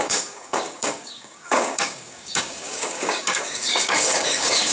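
A curved machete (dao) chopping green bamboo: about nine sharp, irregularly spaced knocks of the blade striking the culm.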